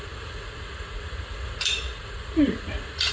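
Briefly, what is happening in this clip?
Light metallic clicks and clinks from the small steel parking brake lever and a brake shoe of a drum brake being handled and fitted together: scattered single taps.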